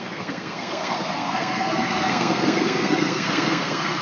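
A motor vehicle's engine running, growing louder about a second in and easing off near the end, as if passing by.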